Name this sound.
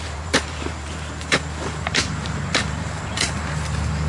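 hoe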